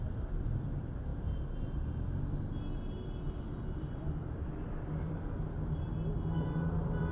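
Slow-moving city street traffic: cars and vans passing close by with a steady rumble of engines and tyres. A low engine hum grows a little louder near the end.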